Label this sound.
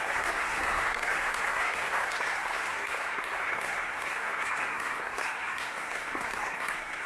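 audience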